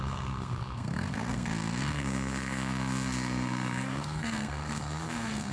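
Dirt bike engine revving: the pitch climbs about a second in, holds high and steady for about two seconds, then dips and wavers up and down as the throttle is worked.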